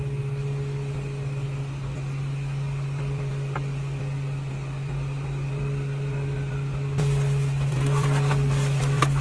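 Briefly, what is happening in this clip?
A steady low mechanical hum throughout.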